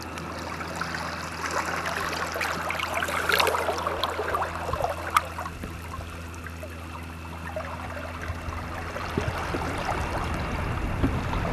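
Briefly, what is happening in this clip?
Shallow seawater trickling and lapping over stones and rocks at the shoreline, swelling louder a couple of times.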